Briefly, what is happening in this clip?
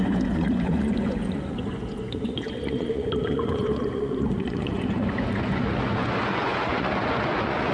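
Muffled underwater pool sound: low churning and bubbling water. Late on, a rising hiss of splashing and bubbles joins it.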